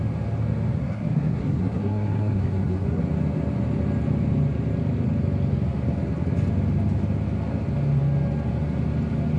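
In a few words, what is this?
truck engine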